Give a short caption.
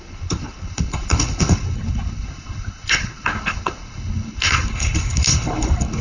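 Typing on a computer keyboard: irregular runs of key clicks with short pauses, and a few sharper, louder keystrokes.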